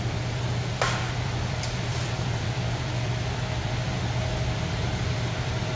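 Steady low mechanical hum of the room, with one sharp click about half a second in and a faint, thin higher tone joining about halfway through.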